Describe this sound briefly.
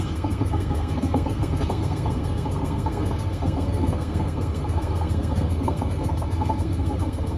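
Miele W1 front-loading washing machine filling: water splashing into the drum over a steady low hum.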